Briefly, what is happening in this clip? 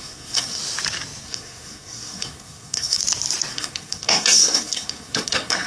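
Barbie doll and plastic dollhouse being handled close to the microphone.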